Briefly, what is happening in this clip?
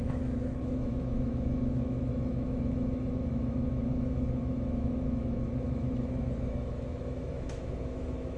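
Soda vending machine's refrigeration unit humming steadily, a low, even mains-pitched drone.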